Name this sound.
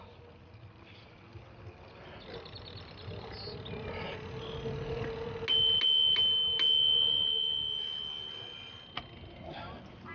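bicycle bell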